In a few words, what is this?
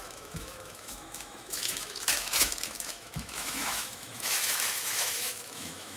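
card pack wrapper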